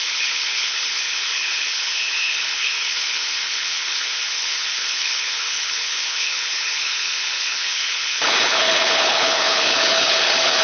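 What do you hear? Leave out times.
Electric grinder's abrasive wheel grinding the steel wheel of a roller mill to true it: a steady high whine over a grinding hiss.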